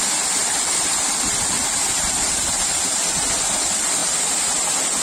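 Steady rush of a thin six-metre waterfall falling almost vertically onto rocks.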